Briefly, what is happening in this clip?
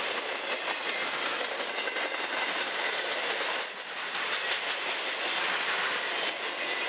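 Double-stack intermodal freight train's loaded well cars rolling past at speed: a loud, steady rush of steel wheels on rail with a run of clicks as the wheels cross rail joints.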